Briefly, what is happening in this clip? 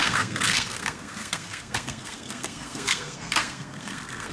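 Skateboard wheels rolling over rough asphalt, a steady gritty rumble, broken several times by sharp clacks of the board striking the pavement as tricks are popped and landed.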